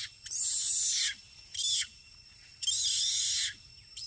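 Macaque screaming in a squabble: about four high-pitched screams in quick succession, each under a second long.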